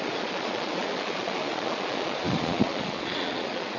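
Steady rushing of a stream running through the village, heard in the background, with a couple of faint low thuds about two and a half seconds in.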